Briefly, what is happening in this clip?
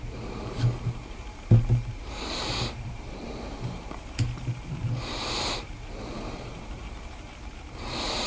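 Slow, steady breathing close to the microphone.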